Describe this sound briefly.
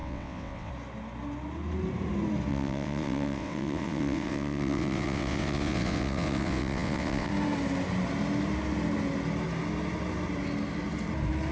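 Fat Truck amphibious off-road vehicle's engine under load, heard from inside the cab.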